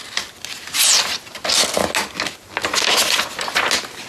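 Paper pages of a thin paperback picture book being turned and handled: several short papery swishes and rustles, with a sharp crackle about two seconds in.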